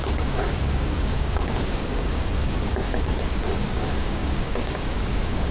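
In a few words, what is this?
computer mouse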